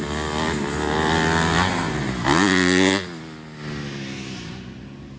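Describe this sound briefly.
Motocross dirt bike engines running hard on the track, their pitch rising and falling as riders rev, shift and pass.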